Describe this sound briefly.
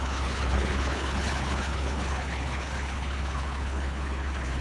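Dump truck engine running steadily, a continuous low hum with no revving.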